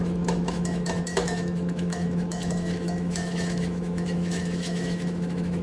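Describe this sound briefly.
A utensil scraping and clinking against a steel pot while stirring a thick gram-flour and yogurt mixture.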